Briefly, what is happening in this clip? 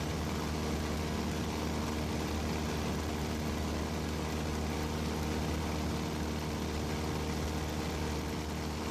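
Aircraft engine droning steadily at one even pitch, heard from on board.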